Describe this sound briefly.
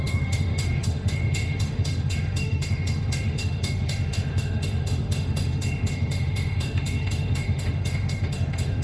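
Western-Cullen-Hayes mechanical railway crossing bell ringing in a fast, even stream of strikes, over a steady low rumble from the passing train.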